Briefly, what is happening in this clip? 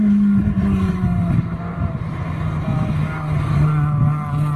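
Renault Clio hillclimb car's four-cylinder petrol engine at full throttle, loud and close.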